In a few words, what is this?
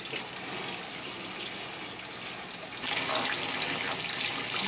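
water tap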